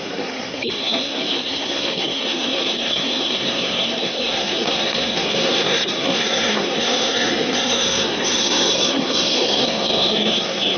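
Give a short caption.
Small metal lathe running with a steady hum while turning a compressor piston.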